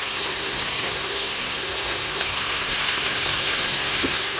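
Shrimp and diced onion sizzling steadily in hot oil in a frying pan.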